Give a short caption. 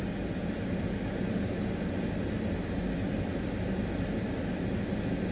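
Road noise inside a moving vehicle on a wet road.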